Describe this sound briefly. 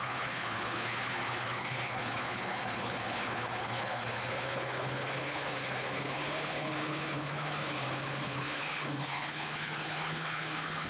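UAZ-469 off-roader's engine running hard at high revs as it churns through deep mud and water, a loud steady drone that holds for most of the time.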